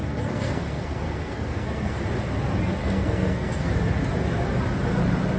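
Steady low rumble of road traffic, with a vehicle engine's hum coming in about halfway through.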